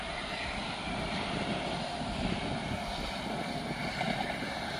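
Steady outdoor rumble of traffic on a nearby highway, mixed with wind buffeting the phone's microphone.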